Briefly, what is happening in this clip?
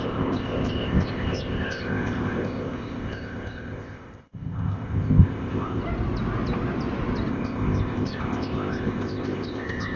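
Low rumble of a passing train fading away.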